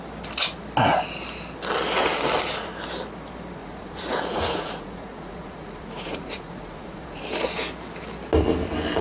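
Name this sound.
noodle slurping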